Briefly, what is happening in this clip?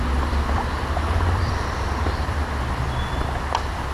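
Water moving at a creek over a steady low rumble. Several sharp clicks stand out, and there are a few short high chirps.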